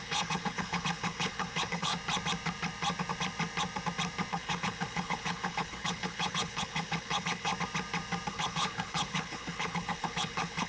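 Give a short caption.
Hitachi DK505-2 26 MB stepper-motor hard drive seeking during a random-access benchmark.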